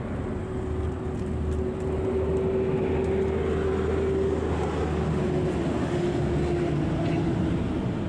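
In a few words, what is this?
road traffic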